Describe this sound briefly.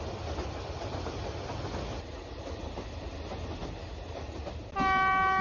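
Model trains (DF4D locomotives hauling long strings of passenger cars) rolling along the track with a steady rumble and clatter of wheels.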